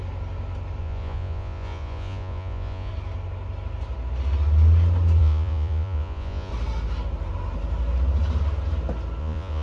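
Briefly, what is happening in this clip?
Jeep-bodied rock crawler's engine running and revving in uneven surges as it works its way up a boulder ledge, with voices talking in the background.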